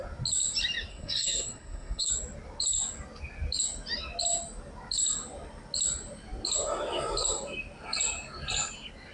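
Rhythmic high-pitched chirping, short repeated chirps about two to three a second, steady throughout.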